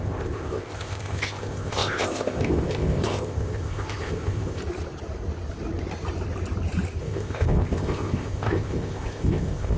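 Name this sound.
wind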